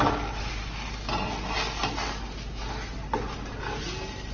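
Spatula scraping and pushing thick pancake batter around a nonstick frying pan in several strokes, the sharpest right at the start, over the sizzle of the batter frying. A short click comes a little past three seconds in.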